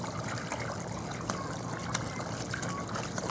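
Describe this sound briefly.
Water running from a garden hose into a shallow plastic wading pool, with small irregular splashes as a dog bites at the stream and moves about in the water.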